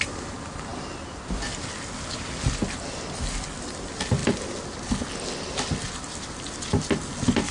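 A plastic-gloved hand mixing crumbled tofu and blanched hijiki seaweed in a glass bowl: soft, wet squishing with scattered light clicks, and a few sharper ticks near the middle and toward the end.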